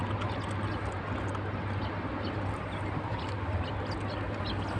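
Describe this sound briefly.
Quail calling in a coop over a steady low hum, with a few faint ticks.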